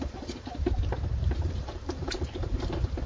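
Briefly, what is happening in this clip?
A duck bathing in a small pond, dipping and shaking in the water with irregular small splashes and patters.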